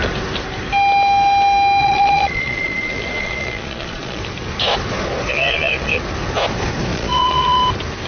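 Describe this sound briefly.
Fire radio scanner over road noise inside a moving car.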